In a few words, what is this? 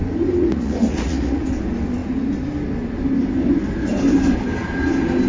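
pigeon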